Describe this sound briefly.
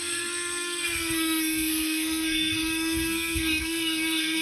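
Dremel rotary tool running steadily at high speed, its small brush wheel cleaning rust off the straight razor's tang and jimps; the motor's whine dips slightly in pitch now and then as the wheel is pressed to the steel.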